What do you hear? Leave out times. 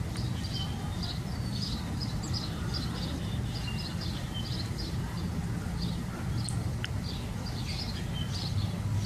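Gray squirrel gnawing an acorn.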